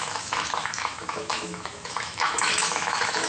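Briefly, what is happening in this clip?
Paneer balls deep-frying in hot oil in an iron kadhai, a steady crackling sizzle, with the perforated metal skimmer stirring and scraping through the oil as the balls are lifted out.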